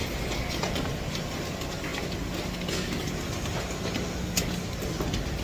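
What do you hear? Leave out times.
Passenger train running: a steady low rumble with scattered clicks and rattles, heard from inside the car.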